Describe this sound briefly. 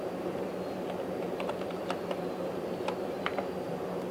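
Computer keyboard keys clicking in short, irregular runs as a console login and command are typed.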